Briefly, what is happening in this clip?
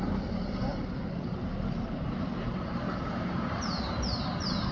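A steady low rumble of background noise.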